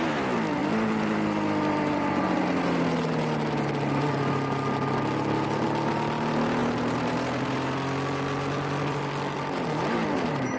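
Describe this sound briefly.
Yamaha motorcycle engine running hard around a track, its pitch sweeping down and up as the revs change through corners.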